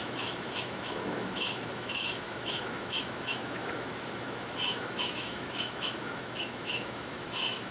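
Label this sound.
safety razor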